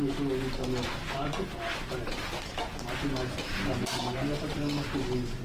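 Low talking in the background, with one sharp metallic click about four seconds in.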